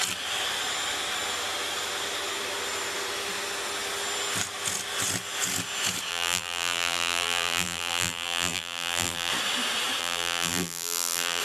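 Vacuum cleaner running with a steady whine and hiss. From about four seconds in, it is broken by a run of irregular knocks and clatters.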